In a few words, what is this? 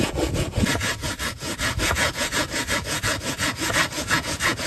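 hand saw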